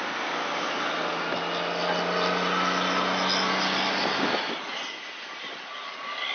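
Steady outdoor vehicle noise: a hiss with a faint engine-like hum, dipping slightly about four and a half seconds in.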